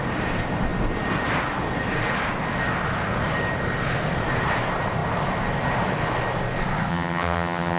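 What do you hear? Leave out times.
Jet airliner engines.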